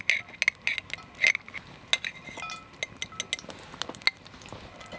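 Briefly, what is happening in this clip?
Steady rain falling.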